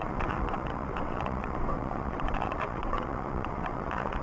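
Steady rush of a rain-swollen brook running in white water, with scattered light crunches and clicks of footsteps on the leaf-littered trail.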